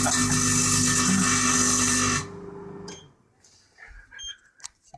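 Microwave oven running with a steady electrical hum under the loud crackling buzz of plasma arcing inside it; the sound drops out for a moment at the start, then cuts off suddenly about two seconds in, leaving a few faint clicks.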